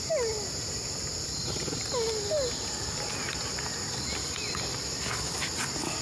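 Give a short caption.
Steady high insect drone.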